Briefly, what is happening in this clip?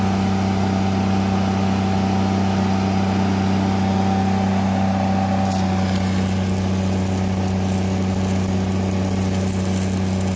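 An engine running steadily.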